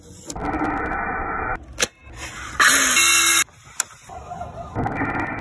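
Short, hard-cut bursts of woodworking noise: the loudest is a saw cut lasting under a second near the middle, between stretches of softer hiss. Sharp single clicks fall between them.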